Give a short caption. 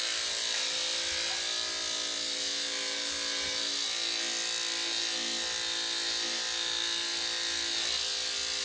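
Electric dog grooming clippers running steadily, with their pitch dipping slightly now and then as the blade works through the coat.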